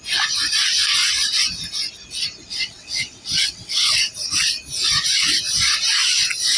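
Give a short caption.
Whiteboard eraser scrubbed back and forth across a whiteboard: a faint hissing rub in quick strokes.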